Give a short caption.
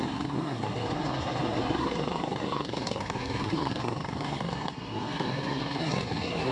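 Small go-kart engines running as a procession of Shriners' karts and mini cars drives past, with horn toots among them.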